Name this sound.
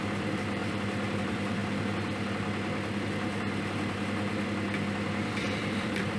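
hum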